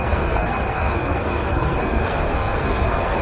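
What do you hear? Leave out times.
Crickets chirping steadily in a night ambience, a continuous high thin trill.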